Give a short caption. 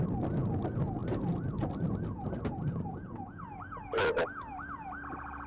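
Police cruiser siren in quick rising-and-falling yelp sweeps over road and engine noise that fades as the car comes to a stop.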